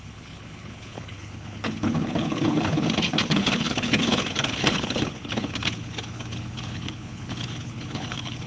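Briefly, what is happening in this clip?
Pickup truck engine running while its plow blade pushes snow.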